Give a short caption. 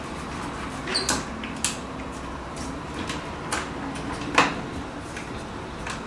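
Irregular sharp clicks and light knocks of hard plastic parts being handled and snapped into place as the cannon arms are fitted onto a 1/6-scale Hot Toys ED-209 figure.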